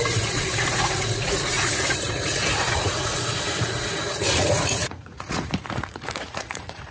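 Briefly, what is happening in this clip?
Dishes being washed in a stainless steel sink.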